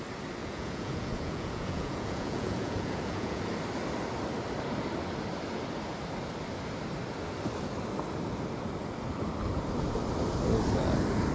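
Ocean surf washing onto a sandy beach, a steady rush that swells a little near the end, with wind on the microphone.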